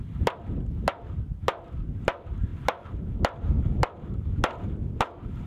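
Hammer repeatedly striking a clear Tuftex corrugated polycarbonate panel in a hail-resistance test: about ten sharp, evenly spaced hits, a little more than one a second and a half apart each, without the panel breaking.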